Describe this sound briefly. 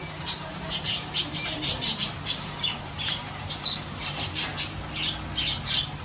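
Cage birds chirping and squawking in quick clusters of short high calls, over a steady low hum.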